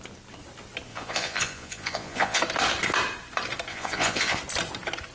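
Light, irregular metal clicks and taps of a stainless steel exhaust pipe section being handled and slid over the joint of the previous pipe section.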